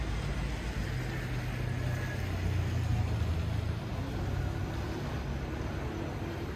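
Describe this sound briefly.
Road traffic: a steady hiss of road noise.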